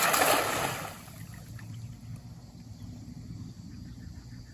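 A cast net splashing down onto lake water, a spray-like hiss lasting about a second, followed by faint steady low background noise.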